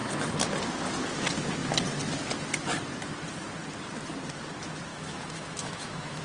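A Komondor dog eating, with irregular soft clicks and crunches of chewing.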